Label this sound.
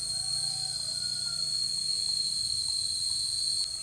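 rooster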